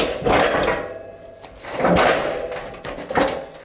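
A steel V-blade snow plow being shoved across a concrete garage floor: two rough scraping drags, the second about two seconds after the first.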